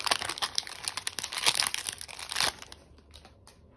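Foil wrapper of a Pokémon booster pack crinkling and tearing as it is ripped open by hand: dense crackling for about three seconds, then it dies down to faint handling.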